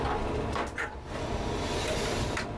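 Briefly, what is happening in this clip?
Mustang 505 welding inverter's case being handled and turned on a workbench: a few sharp knocks and clicks with rubbing and scraping between them.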